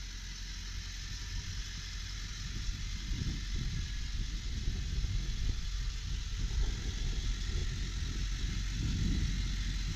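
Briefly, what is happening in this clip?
Ford 7.3L Power Stroke turbo-diesel V8 idling steadily.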